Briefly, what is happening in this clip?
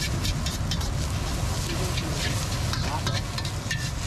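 Metal ladle scraping and clanking against a steel wok as egg noodles are stir-fried, many quick strokes.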